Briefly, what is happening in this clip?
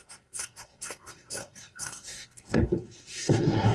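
Scissors snipping through heavy gobelin upholstery fabric in a run of short cuts.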